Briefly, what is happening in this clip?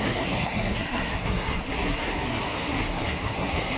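Indian Railways electric multiple-unit local train passing close at speed: the steady rumble and rush of its coaches' wheels on the rails.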